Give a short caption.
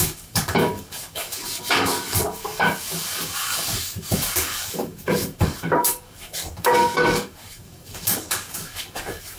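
A steady run of short knocks, clicks and rubbing from kitchen work: raw meat slices being handled and laid on plates, and dishes and pots being set down.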